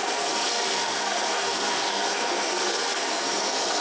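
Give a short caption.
Sesame milling machine running steadily while milling sesame seed: a loud, even mechanical noise with a faint steady hum underneath.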